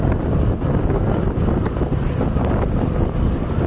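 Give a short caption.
Steady wind rush on the microphone over low road and engine noise from a moving vehicle.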